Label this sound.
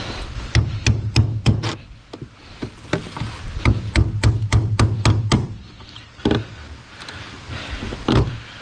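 hammer and chisel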